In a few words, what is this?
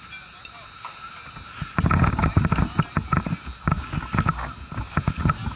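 camera handling noise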